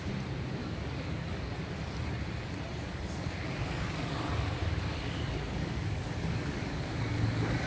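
Steady outdoor rumble with wind buffeting the microphone. A low hum grows louder near the end.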